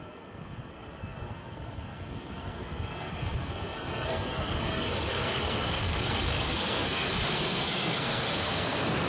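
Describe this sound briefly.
Jet engines of a twin-engine widebody airliner, a Boeing 777, on final approach.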